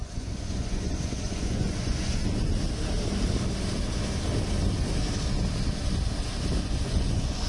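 Wind buffeting the microphone in a loud, steady rumble, with a tractor engine running under load as it ploughs a waterlogged paddy field.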